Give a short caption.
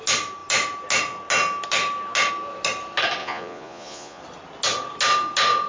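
Blacksmith's hand hammer striking hot iron on an anvil.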